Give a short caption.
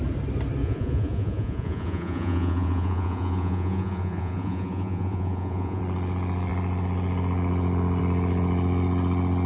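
Diesel pickup trucks at a drag strip start line, a Duramax against a third-gen Cummins: engines running in a loud, steady drone that holds one pitch.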